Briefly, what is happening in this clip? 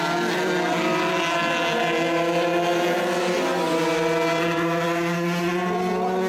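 Engines of 125cc racing motorcycles running at high revs on track, more than one engine heard at once.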